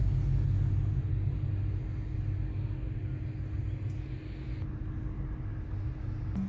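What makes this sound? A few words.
car engine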